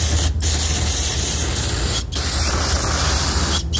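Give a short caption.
Aerosol can of brake parts cleaner spraying through its straw onto an oily metal valve housing, a loud steady hiss in long squirts with four brief breaks. The parts are being degreased before the valves are resealed.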